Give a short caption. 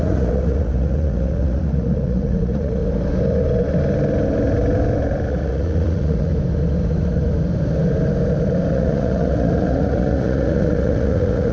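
Motorcycle engine running at steady cruising revs, with heavy wind rush on the microphone.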